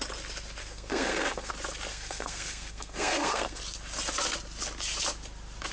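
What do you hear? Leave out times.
Zip on a small round fabric carry bag being worked open and shut in several short pulls, with the fabric rustling as it is handled.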